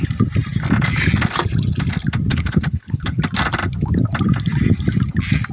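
Water sloshing and gurgling against the hull of a small outrigger boat, with a few brief scrapes and knocks.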